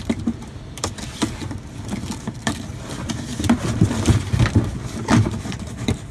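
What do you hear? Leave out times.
A cardboard box being unpacked and a replacement electric heating element handled: scattered knocks, scrapes and rustling, broken by sharp clicks.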